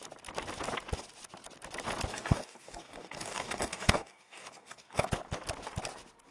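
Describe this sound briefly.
Mountain bike rattling and clattering as it jolts over cobbles and down stone steps, picked up by a head-mounted camera.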